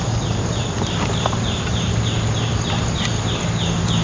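Wildlife ambience: an animal repeating a short falling chirp about three times a second, over a steady high-pitched drone and a low hum.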